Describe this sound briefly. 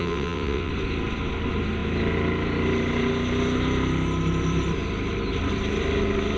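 Triumph Tiger 900 Rally Pro's three-cylinder engine running under way, heard from an onboard camera over rushing wind. The engine note rises and falls with throttle and gear changes.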